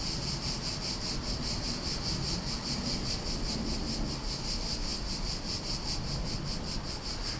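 Steady chorus of insects chirring, a high pulsing sound repeating evenly several times a second, over low background rumble.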